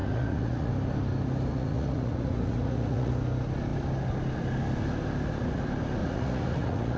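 ATV engine running at a steady cruising speed along a dirt trail, a constant low drone with wind and tyre noise over it.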